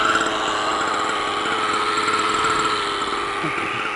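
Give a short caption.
Glow (nitro) engine of a JR Vigor 60 RC helicopter running at idle.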